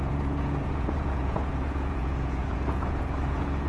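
Motorcycle engine running steadily at cruising speed with wind rushing over a rider-worn mic, and a few faint ticks.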